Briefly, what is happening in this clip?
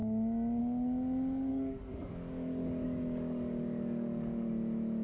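1989 BMW E30 320i Touring's 2.0-litre M20 straight-six, heard through its Scorpion exhaust from the rear bumper.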